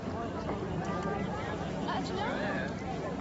Oyonnax, France - Lac Genin (Oyonnax - Ain)
Lac Genin (Oyonnax - Ain)
Dernier week-end avant la rentrée scolaire
Le soleil joue avec les nuages, la température de l'eau est propice aux baignades
la situation topographique du lac (dans une cuvette) induit une lecture très claire du paysage sonore.
ZOOM F3 + Neuman KM184
28 August 2022, ~12:00